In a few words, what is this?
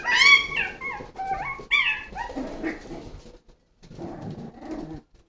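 puppy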